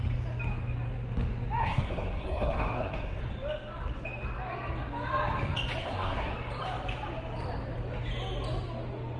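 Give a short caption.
Basketball bouncing on a hardwood gym floor during play, mixed with players' scattered shouts and calls, over a steady low hum.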